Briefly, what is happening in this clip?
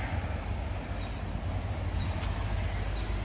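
Power liftgate of a Ford Explorer opening, its motor running steadily, over a constant low outdoor rumble.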